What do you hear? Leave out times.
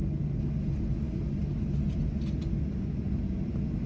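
Steady low rumble and hum inside the cabin of a Boeing 737-800 on the ground.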